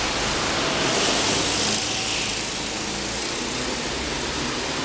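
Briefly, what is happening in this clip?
Go-kart engines running as several karts lap an indoor track, echoing in a large concrete hall.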